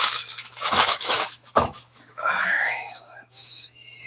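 Packing material rustling and crinkling in several short bursts as a graded comic slab is pulled out of a cardboard shipping box.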